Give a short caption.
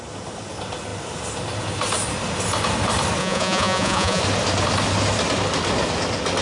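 A JR Shikoku 2700 series diesel limited-express train passes.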